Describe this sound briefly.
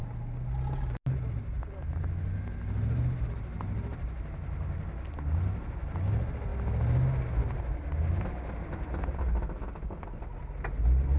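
Engines of UAZ off-road 4x4s labouring up a snowy slope.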